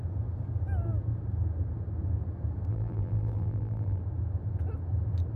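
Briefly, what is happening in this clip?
Steady low rumble of road noise inside a moving car's cabin, with a few light clicks.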